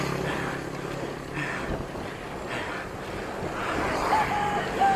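Road traffic and wind noise heard from a moving bicycle. Three short high tones come near the end.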